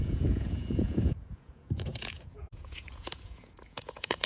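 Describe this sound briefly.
Electric stand mixer switched on.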